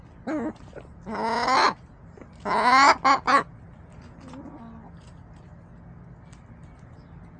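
Backyard hens calling in the first four seconds: a short call, a longer call, then a loud call about three seconds in with two quick ones right after. After that there is only faint low chatter.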